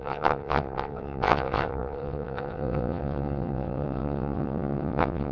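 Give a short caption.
A few faint clicks.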